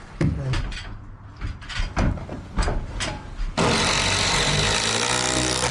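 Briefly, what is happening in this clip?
Cordless impact driver driving 3-inch GRK structural screws through two plies of an LVL ridge beam.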